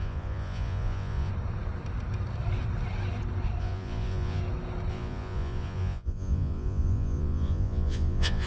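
Wind rumbling on the microphone while a baitcasting reel is cranked in on a retrieve. A couple of sharp clicks and a short hiss come near the end.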